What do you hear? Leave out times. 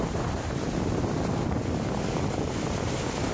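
Ocean surf breaking and washing up a sandy beach, with heavy wind noise on the microphone.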